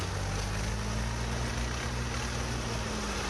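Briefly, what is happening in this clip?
Fiat 480 tractor's diesel engine working under load.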